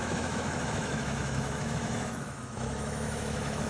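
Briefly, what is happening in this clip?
Cat D6T LGP crawler dozer's diesel engine running as the machine tracks across the field toward the listener.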